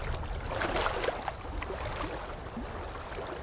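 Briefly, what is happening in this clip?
Aquarium water gurgling and trickling.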